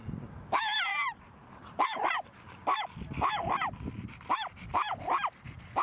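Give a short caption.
Chihuahua barking: two drawn-out yelps that fall in pitch.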